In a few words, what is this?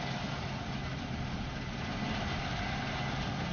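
combine harvester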